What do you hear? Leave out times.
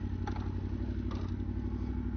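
Aprilia Tuono V4 motorcycle's V4 engine, heard on board.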